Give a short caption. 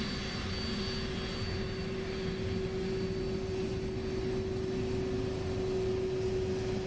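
Boeing 767-300 freighter's twin jet engines running at taxi power as the aircraft rolls past.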